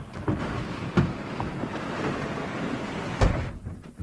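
Plastic hull of a Sun Dolphin American 12 jon boat scraping as it is slid into a pickup truck bed, with a few knocks and one heavy thump about three and a half seconds in.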